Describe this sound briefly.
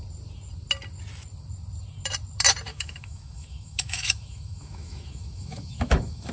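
A few scattered light clicks and clinks of metal parts being handled: a bolt, a spacer and a billet-aluminum oil catch can. A steady low hum runs underneath.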